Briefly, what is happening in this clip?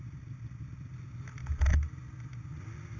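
Snowmobile engine idling steadily.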